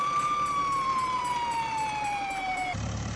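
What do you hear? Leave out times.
An emergency-vehicle siren wails: each wail rises quickly.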